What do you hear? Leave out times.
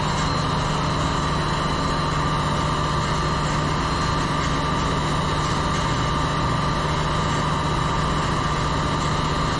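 Ship's engine-room machinery running steadily: a loud, even drone with a low hum and a higher whine held at constant pitch.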